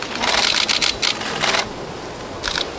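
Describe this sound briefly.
Camera shutter firing in short bursts: single clicks and pairs.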